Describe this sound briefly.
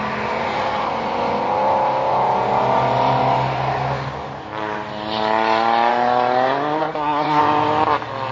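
Track cars' engines revving hard as they climb past one after another, the engine notes rising in pitch, dropping back at each gear change and rising again.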